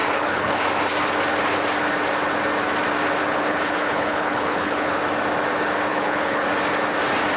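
Inside a Scania N230UD double-decker bus under way: the diesel engine runs with a steady hum under road noise and body rattles. A sharp rattle or knock comes about half a second in, and a few lighter clicks near the end.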